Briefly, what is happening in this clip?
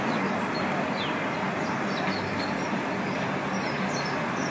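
Small birds chirping and singing in short repeated calls over a steady background of hiss and low hum.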